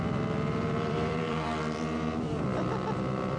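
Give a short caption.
Yamaha FZ-07's parallel-twin engine accelerating hard in third gear after a downshift from sixth.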